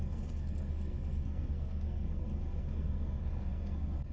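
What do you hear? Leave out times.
Steady low hum of a car engine idling, heard from inside the cabin.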